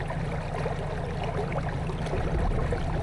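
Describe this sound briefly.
Small boat moving along a canal.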